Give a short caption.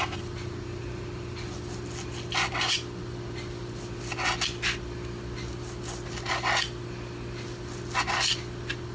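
Kitchen knife slicing a smoked sausage into rounds on a thin plastic cutting sheet over a cutting board.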